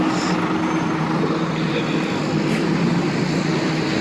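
A city bus engine running with a steady low hum, over the general noise of street traffic.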